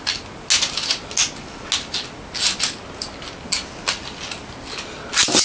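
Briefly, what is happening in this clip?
Scattered plastic clicks and knocks.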